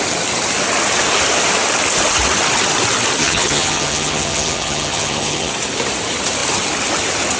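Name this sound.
creek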